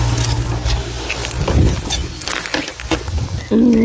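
Light footsteps and rustling on dry garden ground, with scattered soft clicks.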